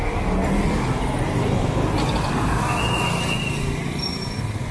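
Street traffic noise: a car engine running close by under a steady low rumble of city street sound, with a brief high thin tone a little past halfway.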